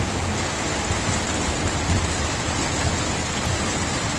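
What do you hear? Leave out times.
Steady rain falling.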